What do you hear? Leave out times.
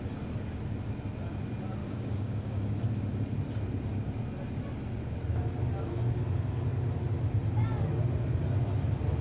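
Cummins ISL9 diesel engine of a NABI 40-SFW transit bus, heard from on board while the bus is driven in traffic.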